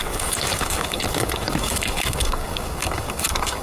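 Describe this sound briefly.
Hand pruning shears cutting dry grapevine canes.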